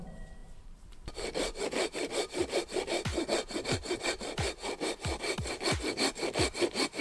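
Coarse-toothed hand pruning saw cutting into a dead log, in quick, even back-and-forth strokes that start about one and a half seconds in.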